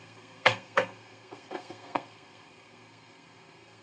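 Kitchenware being handled: two sharp knocks about a second in, a third of a second apart, then three fainter taps, as a glass jar is set down and a wooden spatula picked up.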